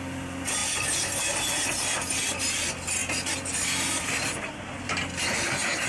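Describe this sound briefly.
Caterpillar 336D hydraulic excavator's six-cylinder diesel engine running with a steady drone.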